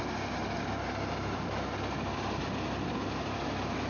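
Dasmesh paddy thresher driven by a New Holland tractor, running steadily: a continuous engine drone under the noise of the threshing drum working through paddy straw.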